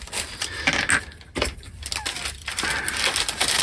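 Clear plastic zip-lock bag crinkling as small resin model parts are handled and put back into it, with a few light clicks in the first half as hard resin pieces are set down on a cutting mat.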